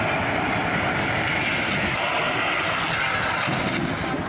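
Steady vehicle noise: a low engine and road rumble under a broad rushing haze, with no single bang.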